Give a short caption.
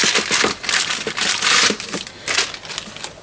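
Packaging being unwrapped by hand: a small cardboard box opened and a clear plastic bag crinkling as a battery test jig is pulled out of it, in irregular rustles and clicks.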